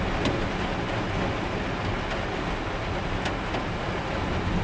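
Fast-moving floodwater rushing and churning in a steady, unbroken noise, with a couple of faint ticks.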